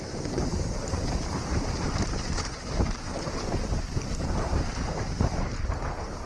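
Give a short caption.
Wind buffeting the camera microphone over the rumble of a Trek Remedy full-suspension mountain bike descending a dirt trail at speed, with tyres rolling on packed dirt and the bike rattling over bumps throughout.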